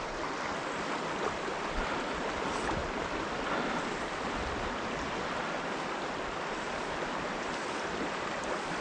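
Clear mountain stream running over a rocky bed in a steady rush.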